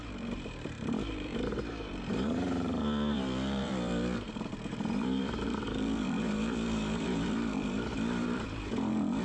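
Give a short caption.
Husqvarna TC 150 two-stroke dirt bike engine running close up, revving up and down constantly as the throttle is worked over rocks.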